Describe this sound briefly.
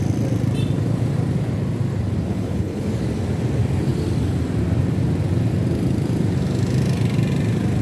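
Motor scooter and car engines in slow, stop-and-go street traffic: a steady low rumble of engines idling and creeping along.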